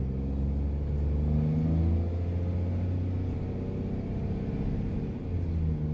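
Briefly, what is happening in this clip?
Cummins ISCe 8.3-litre diesel engine of a Dennis Trident 2 bus with a blowing exhaust, heard from inside the bus as it is driven hard.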